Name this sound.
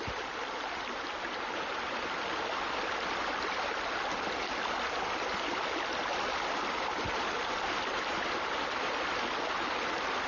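running water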